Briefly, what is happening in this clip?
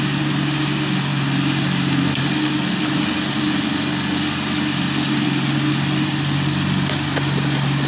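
Massey Ferguson GC2600 compact tractor's diesel engine running steadily while mowing, a constant drone. A few brief sharp clicks.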